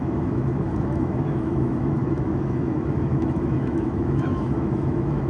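Steady cabin noise of a Boeing 737 airliner in flight on its descent, heard from a window seat over the wing: a constant low hum of the engines and the rush of air along the fuselage, level throughout.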